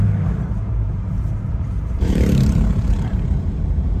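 A Toyota van's engine and road noise heard from inside the cabin while driving, a steady low rumble that swells louder for about half a second a little past two seconds in.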